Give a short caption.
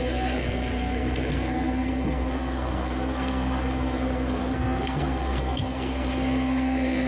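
Outboard motor of a small boat running steadily at low speed, a constant hum with an even pitch.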